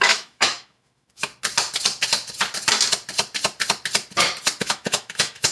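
A deck of reading cards being shuffled by hand: a fast, irregular run of light card clicks and slaps, broken by a short pause about half a second in.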